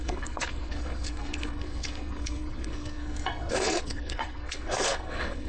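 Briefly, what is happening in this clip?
Close-up eating sounds: wooden chopsticks clicking against a plate and a small steel bowl, with chewing and sucking on pieces of spicy braised fish.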